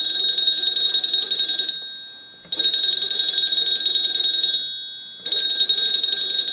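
Small test bell ringing rapidly in three bursts of about two seconds each, driven by a hand-cranked magneto from an American Electric wooden wall crank telephone. The ringing shows that the repaired magneto now produces enough voltage to ring a bell.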